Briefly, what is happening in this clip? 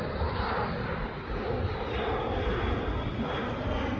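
Twin-engine F-15 fighter jet flying past, its engine noise loud with a high whine falling in pitch.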